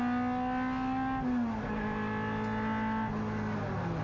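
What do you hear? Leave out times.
Toyota Starlet KP61 race car's engine revving hard through the gears, heard inside the cockpit. The pitch climbs and drops sharply at each upshift, with quick dips and rises in between.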